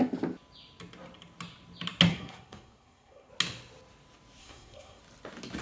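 Scattered clicks and knocks of tools and metal parts being handled on a workbench. The loudest sharp knock comes about two seconds in, and a quick run of taps comes near the end.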